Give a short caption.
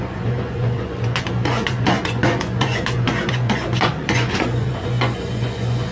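Metal spatulas scraping and tapping on the steel cold plate of a rolled-ice-cream pan as they chop, gather and spread a mass of ice cream.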